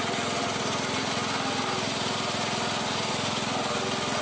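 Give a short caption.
Engine-driven forage chopper running steadily at full speed, its small engine and spinning blades chopping plant stalks as they are fed into the hopper.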